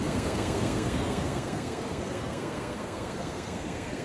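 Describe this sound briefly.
Ocean surf breaking on the shore: four waves come in, each a rising rush of noise that builds, crashes and slowly fades before the next.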